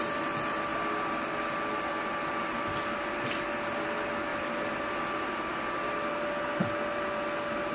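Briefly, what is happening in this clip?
Steady whirring hiss with a constant thin whine, from an open bench-top PC rig's cooling fans and liquid nitrogen boiling off in the pot on its graphics card while it runs a benchmark under load. A few light knocks.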